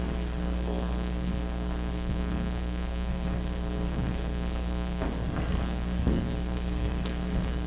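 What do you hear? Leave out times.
Steady electrical mains hum, a stack of even buzzing tones with no change in pitch.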